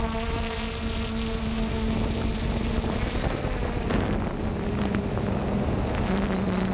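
3DR Solo quadcopter's motors and propellers humming steadily, picked up by its onboard camera, with wind rushing over the microphone. About halfway the hum drops a little in pitch and wavers, and the wind noise grows.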